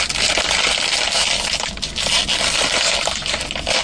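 Crinkling and crackling of a plastic Doritos chip bag being handled and pulled open, with a sharper crackle about four seconds in.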